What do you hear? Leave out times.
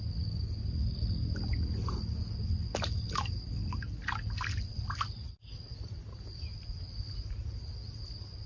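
Insects, likely crickets, trilling steadily at one high pitch over a low wind rumble on the microphone.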